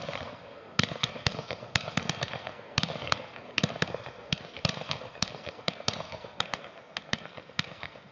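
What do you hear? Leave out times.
Weco Power Tec PRO 300.1 automatic compound firework firing its cakes in a continuous run: rapid launch thumps and dense crackling pops throughout.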